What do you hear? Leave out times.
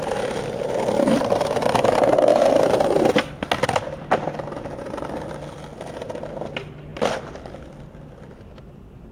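Skateboard wheels rolling over stone paving.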